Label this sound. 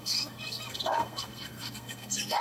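dog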